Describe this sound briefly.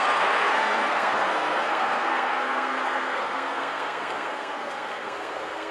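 Engine of a vintage Midland Red single-deck bus driving past close by, growing louder as it approaches. It is loudest as it passes.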